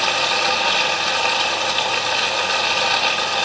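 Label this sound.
washing machine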